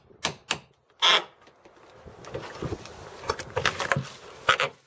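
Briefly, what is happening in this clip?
Irregular sharp knocks and taps of a claw hammer and flat bar working against a wooden wall board, some in quick runs and others single, with short pauses between.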